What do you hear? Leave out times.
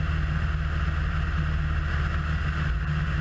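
Super Cub light aircraft in flight: the piston engine and propeller drone steadily with airflow rushing past, heard from the tail.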